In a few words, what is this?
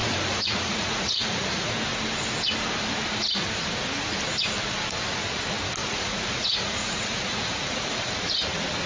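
animal chirp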